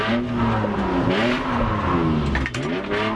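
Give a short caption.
BMW E36 328's straight-six engine revving up and down repeatedly inside the cabin.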